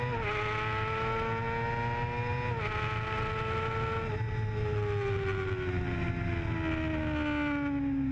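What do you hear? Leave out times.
Racing sport bike's engine at high revs, heard from the bike itself with wind noise.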